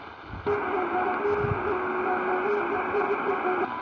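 Tecsun PL-450 portable radio being tuned across the medium-wave band, giving static and hiss. It is quieter at first, then about two-thirds of a second in it jumps louder onto a new frequency with a steady whistle tone that wavers slightly in pitch. The whistle cuts off just before the end as the radio steps on to the next channel.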